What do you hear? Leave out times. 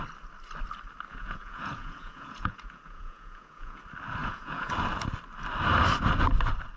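Spinning reel being cranked in short spells as a popper lure is worked, with water lapping at a small boat's hull.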